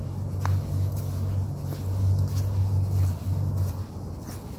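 Footsteps on wet sand, about one a second, over a low droning rumble that drops away about three and a half seconds in.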